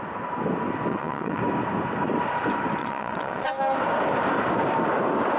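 Boeing 777's twin GE90 turbofans at takeoff thrust as the airliner lifts off: a steady jet roar with a faint whining tone. A brief click about three and a half seconds in, after which the roar is louder and brighter.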